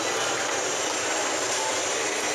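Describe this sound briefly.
Steady background noise of a large indoor hall, an even hiss-like din with a few faint clicks.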